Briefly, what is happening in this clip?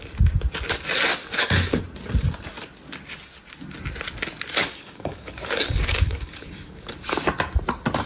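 Paper gift wrapping being torn off a small box and crumpled by hand: irregular rips and crinkles, some sharp and loud.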